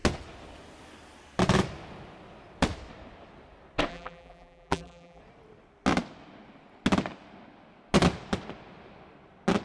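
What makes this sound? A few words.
fireworks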